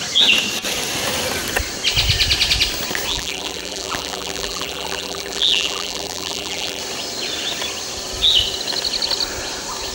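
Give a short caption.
Forest ambience.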